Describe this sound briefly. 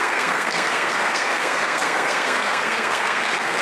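Audience applauding, a steady, even clapping that holds its level without a break.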